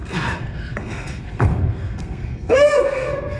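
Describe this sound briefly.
A man panting hard through a burpee-style workout.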